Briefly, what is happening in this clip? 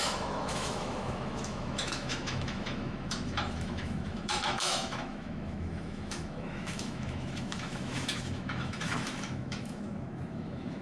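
Metal parts and hand tools clinking and knocking as the discharge chute is fitted to a snow blower's steel housing.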